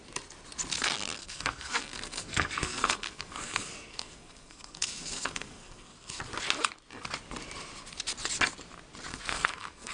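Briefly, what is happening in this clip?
Pages of a glossy paper booklet being turned and handled: irregular rustles and flaps of paper.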